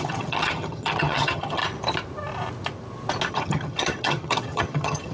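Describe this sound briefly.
Hydraulic floor jack being worked under a car to lift it: a run of irregular metallic clicks and knocks.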